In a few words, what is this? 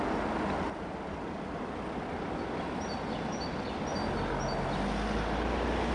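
steam whistle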